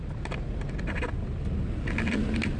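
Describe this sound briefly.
Small needle file scraping on a steel fishhook in bursts of quick strokes with short pauses between, filing the point into a barb.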